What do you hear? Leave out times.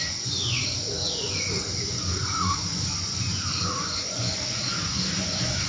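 Rural outdoor ambience.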